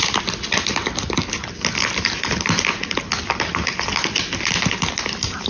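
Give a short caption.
Small dog chewing a hard treat: a run of irregular crunches and clicks as it bites through the pieces.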